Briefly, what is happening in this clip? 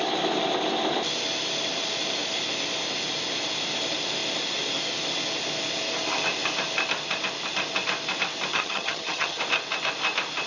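Slitting saw on a milling machine cutting a slot into a metal block under a hissing coolant mist spray. The cut has a fast rattling chatter in stretches, and the sound changes abruptly several times.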